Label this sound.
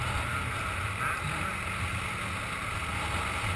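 motorcycle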